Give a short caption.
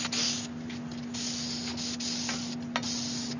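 Aerosol can of 3M headliner spray adhesive spraying onto a foam headliner board in stop-and-start passes, a hiss that breaks off and resumes several times.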